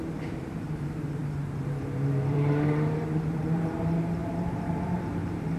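Steady engine drone with a low hum. It swells about halfway through as its higher tones glide in pitch.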